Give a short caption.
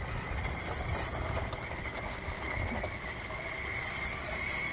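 Drive motor and gearing of a radio-controlled Bruder Volvo A60H articulated dump truck running at a steady speed as the truck drives, giving an even high whine over a rough, noisy rumble.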